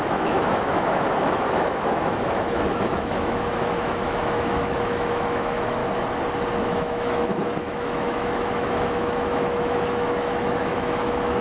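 E231-series electric commuter train running, heard inside the passenger car: a steady rumble of wheels and running gear on the rails. A thin steady tone joins in about two and a half seconds in.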